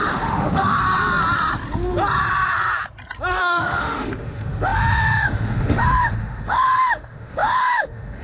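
A rider on a slingshot amusement ride screaming over and over, long high 'ahhh' cries at first, then shorter rising-and-falling 'woooo' yells about every second near the end, over a steady low rumble.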